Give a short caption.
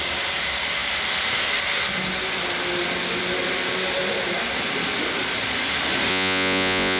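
Stick (shielded metal arc) welding on steel plate: the electrode's arc burning with a continuous, even hiss.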